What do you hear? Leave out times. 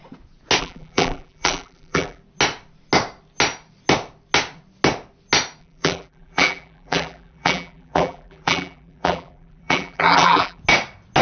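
Sledgehammer blows on hot iron on an anvil, forging a blacksmith's holdfast.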